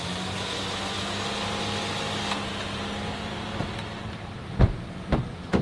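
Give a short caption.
Car engine on a jump start: a brief stretch of rapid starter cranking.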